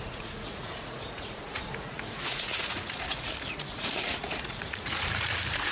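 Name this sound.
grill and foil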